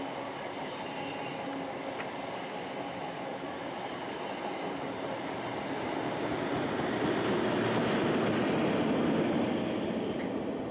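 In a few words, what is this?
passenger train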